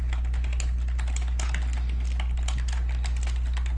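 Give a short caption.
Typing on a computer keyboard: a quick, irregular run of key clicks as a line of code is entered, over a steady low hum.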